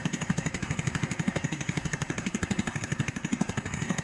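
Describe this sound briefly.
Small boat engine running at a steady speed, an even rapid beat that does not change.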